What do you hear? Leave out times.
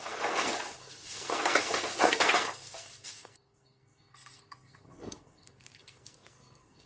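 Metal clattering and clinking in several bouts as a sheet-metal charcoal grill is handled.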